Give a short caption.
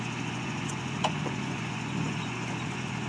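Moffett truck-mounted forklift's diesel engine working.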